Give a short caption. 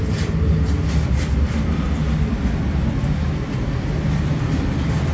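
A steady low hum.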